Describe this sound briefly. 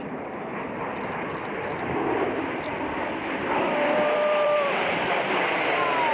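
Jet roar of four Dassault Mirage 2000C fighters, each with a single SNECMA M53 turbofan, passing overhead in formation.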